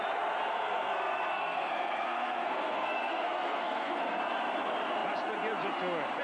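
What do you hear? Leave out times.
Large stadium crowd cheering and shouting, a steady dense wall of many voices with no single voice standing out.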